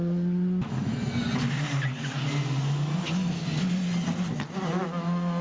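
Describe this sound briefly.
Škoda Fabia R5 rally car's turbocharged 1.6-litre four-cylinder engine driven hard past on a tarmac stage, the pitch climbing in steps through the gears and dropping on lifts and shifts. Several separate passes follow one another with abrupt breaks.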